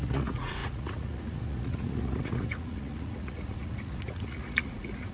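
A mouthful of teriyaki chicken and cabbage being chewed, with a few scattered soft clicks, over a low steady hum in a car cabin.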